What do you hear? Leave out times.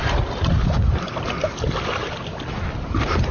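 Hooked bass splashing and thrashing at the water's surface as it is landed by hand at the bank, with irregular gusts of wind rumbling on the microphone.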